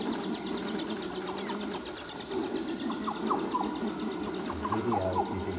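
Insects calling in a steady chorus: a high buzzing with a fast, even pulsing trill, with a few short bird chirps scattered through it. It cuts off abruptly at the end.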